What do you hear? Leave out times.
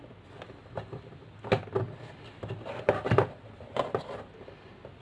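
Small clicks and rustles of wires and connectors being handled.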